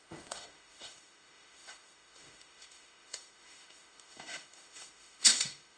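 Filleting knife working a Murray cod's flesh free of the rib cage on a plastic cutting board: scattered light clicks and scrapes, with a louder knock about five seconds in.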